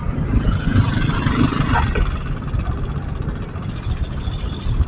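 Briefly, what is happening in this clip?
Street traffic: a steady low rumble of engines.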